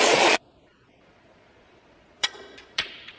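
Audience applause that cuts off abruptly about half a second in. Near the end come two sharp clicks of snooker balls being struck, about half a second apart, the first with a brief ring.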